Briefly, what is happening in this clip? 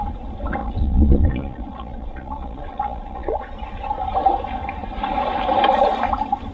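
Lake water rushing and splashing along the hull of a small sailing trimaran kayak under way.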